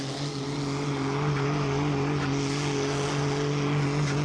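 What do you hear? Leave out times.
The Cummins diesel engine of a Minneapolis-Moline G900 pulling tractor runs at full throttle under load, dragging a weight-transfer sled.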